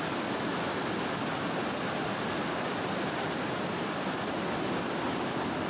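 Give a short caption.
Ocean surf breaking and washing up a beach: a steady, unbroken rushing noise.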